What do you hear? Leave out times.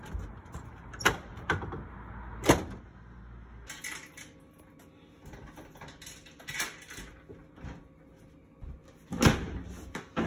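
A door being handled and shut: a series of sharp bangs, bumps and latch clicks.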